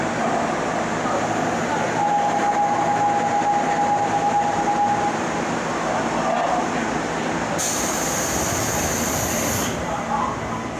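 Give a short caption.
Seoul Line 2 subway train standing at a station.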